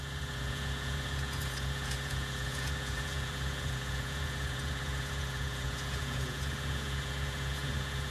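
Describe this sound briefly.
Engines of a mini excavator and a small dump cart running steadily while filling in a grave.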